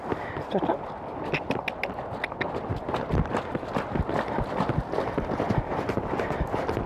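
Hoofbeats of a ridden horse moving around an arena: a quick, uneven run of soft thuds on the arena surface.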